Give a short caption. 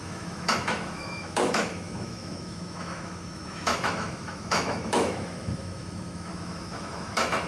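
Alvarado MSTX stainless steel full-height turnstile clacking as people pass through one after another.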